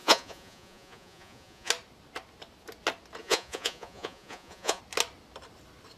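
Irregular sharp plastic clicks and knocks, about two a second, as the loosened plastic D-shaped auxiliary handle of a Greenworks 40V cordless string trimmer is turned on its shaft to change its angle.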